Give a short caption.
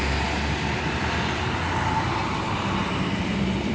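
School bus engines running and pulling away as buses turn out one after another and pass close by, with the low rumble swelling as each accelerates.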